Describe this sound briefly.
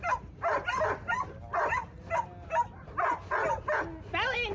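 A 9-month-old German Shepherd barking in quick runs of sharp barks, broken by a few high rising-and-falling whines, during bite-work against a decoy.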